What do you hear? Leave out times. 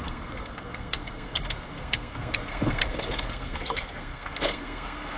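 A car driving, heard from inside the cabin: a steady low rumble of engine and road noise, with scattered sharp clicks.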